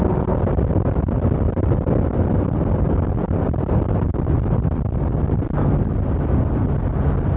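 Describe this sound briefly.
Yamaha FZ-09's three-cylinder engine running at road speed under heavy wind rush.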